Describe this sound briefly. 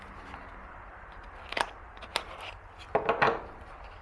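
Folding knife blade cutting along the taped seam of a small cardboard box: a scatter of short scrapes and clicks.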